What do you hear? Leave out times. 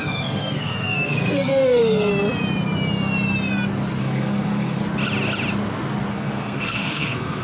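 Battery-powered police-siren bicycle bell sounding a wail.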